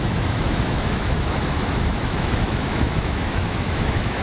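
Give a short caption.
Lake Michigan surf breaking steadily on a sandy beach, with wind buffeting the microphone.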